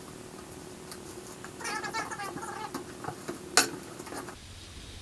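Cardboard shipping box being opened: packing tape pulled off the flaps with a squealing tear for about a second, followed by a single sharp click, amid small rustles and taps of cardboard.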